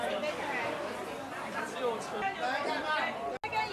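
Chatter of several people talking at market stalls, overlapping voices with no single clear speaker. The sound breaks off briefly near the end at an edit.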